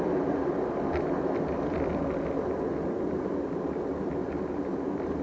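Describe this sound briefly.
Car driving along a town road, heard from inside the cabin.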